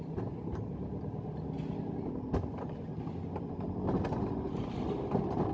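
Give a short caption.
Alpine mountain coaster cart running down its steel monorail track: a steady droning hum of the wheels on the rail that grows louder as the cart picks up speed, with a few sharp clicks.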